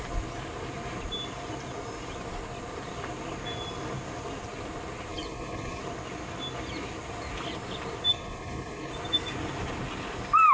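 Chital (spotted deer) giving a single shrill alarm call near the end: a short, high note that drops in pitch, a warning of danger. Before it there is only quiet forest background with faint, distant bird chirps.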